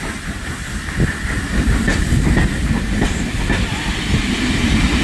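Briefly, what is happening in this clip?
Carriages of a steam-hauled passenger train rolling past, with a steady low rumble and the wheels clicking irregularly over the rail joints.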